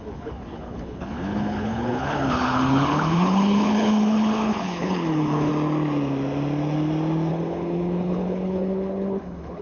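Mk4 Ford Escort accelerating hard away from a standing start, its engine revving up through the first gear, dropping in pitch at a gear change about five seconds in, then pulling up slowly through the next gear before the sound falls away abruptly near the end.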